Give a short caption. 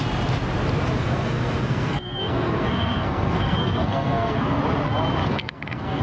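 Busy street traffic, mostly motorbikes, with indistinct voices of people around, a dense steady din.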